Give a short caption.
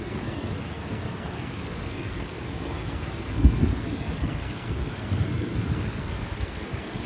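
Steady heavy rain falling.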